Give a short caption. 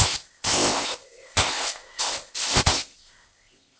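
Spray paint hissing in many short bursts as a motorcycle hub is painted.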